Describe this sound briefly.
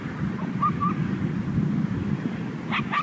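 Chinese Crested dogs yipping.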